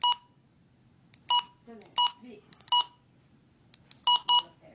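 Key-press beeps from a Midland HH54VP2 weather radio as its buttons are pressed to set the clock: six short, high beeps at irregular intervals, two of them in quick succession near the end.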